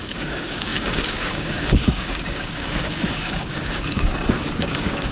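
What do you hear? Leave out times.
Bicycle rolling over a bumpy, rutted dirt track: tyres and frame rattling, with wind buffeting the microphone.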